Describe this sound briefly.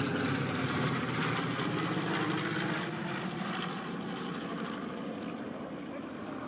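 A formation of WWII piston-engined warbirds passing low overhead, their propeller engines droning together.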